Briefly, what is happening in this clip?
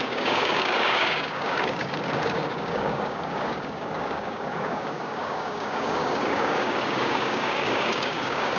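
Water and soapy spray from an automatic car wash pelting a Mercedes 190's windscreen and body, heard from inside the cabin as a loud, steady rain-like rush.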